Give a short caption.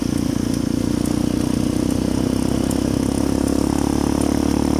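Motorcycle engine running steadily at road speed, heard up close.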